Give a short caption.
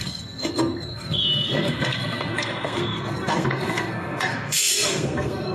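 Hand tools and bolts under a tractor: scattered metallic clicks and knocks with short scrapes.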